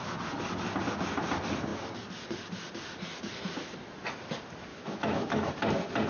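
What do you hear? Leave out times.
Hand tools scraping and rubbing on a wooden tabletop as nail holes are filled with melted burn-in stick: faint scattered taps and scrapes.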